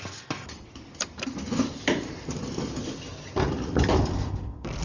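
Elevator car starting up: scattered clicks and knocks over a steady low hum, with heavier clunks about three to four seconds in.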